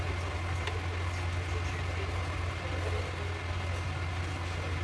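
A steady low hum that holds even throughout, with a faint tick about a second in.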